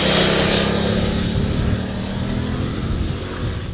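Motorcycle engine running at a steady pitch as the bike rides away, the sound easing off slightly toward the end.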